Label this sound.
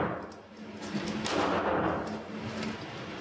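pistol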